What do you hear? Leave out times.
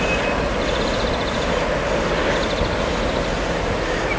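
Steady hum of diesel locomotives running in a rail yard, with birds chirping now and then.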